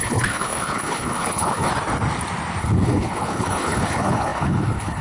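Wind buffeting the phone's microphone while riding a bicycle, a steady rumbling noise.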